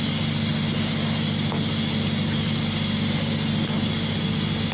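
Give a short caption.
A steady low drone with a fainter high, even hiss above it and a few faint scattered clicks.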